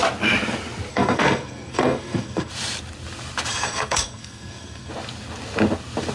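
Scattered knocks and clatters of a man settling at an office desk: a chair shifting and objects on the desktop being moved, with one sharp click a little past the middle.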